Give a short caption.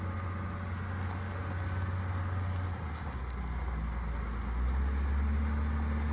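Caterpillar IT28G wheel loader's diesel engine running steadily as the machine drives.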